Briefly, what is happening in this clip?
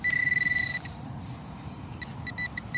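Handheld metal-detecting pinpointer probed in a dig hole.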